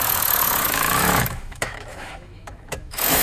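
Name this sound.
ratcheting screwdriver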